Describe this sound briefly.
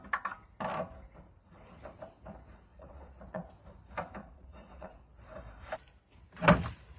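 Metal clicks and taps as parts of a P180 water pump are handled and spun on by hand.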